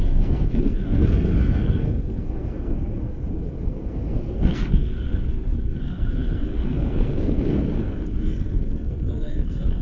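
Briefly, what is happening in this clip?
Wind buffeting the camera microphone during a tandem paraglider flight.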